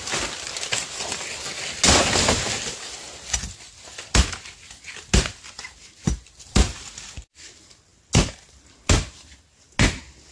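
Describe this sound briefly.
Chopping with a blade on wood.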